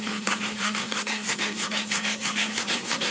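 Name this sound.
dog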